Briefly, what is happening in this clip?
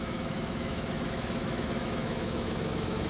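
2009 Mercedes OM926LA 7.2-litre turbocharged inline-six diesel running steadily on a test stand.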